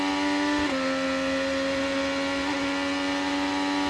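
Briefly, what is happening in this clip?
Onboard sound of a Chevrolet IndyCar's 2.2-litre twin-turbo V6 running at high revs on a street circuit, heard through the onboard camera.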